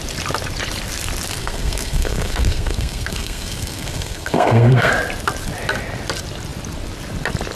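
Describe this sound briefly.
Tomato paste frying in butter in a pan over a campfire, sizzling steadily as it is stirred.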